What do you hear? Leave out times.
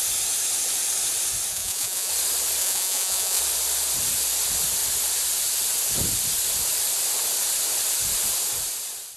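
Model twin-cylinder pumping engine running, its exhaust a steady, high-pitched hiss.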